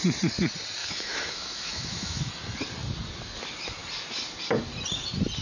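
Festo pneumatic ram's valve venting compressed air from the cylinder: a steady hiss as the cylinder's pressure is released, after a short rattling burst at the start and with a couple of sharp knocks near the end.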